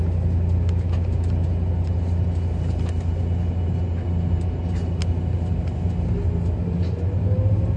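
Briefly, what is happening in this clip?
Running noise inside a JR 383 series limited express electric train car.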